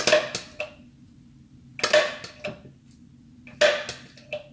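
A spoon knocking against a small bowl in three quick clusters about two seconds apart, each a few sharp clicks with a short ring, as a wet herb mixture is tapped out of the bowl.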